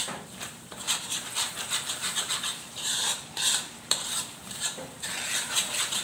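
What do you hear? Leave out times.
Thick spicy red sauce simmering with a faint sizzle in a metal pan.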